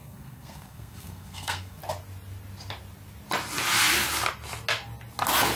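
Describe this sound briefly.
Paper kulich baking molds rustling and sliding on a silicone baking mat as they are picked up and set down.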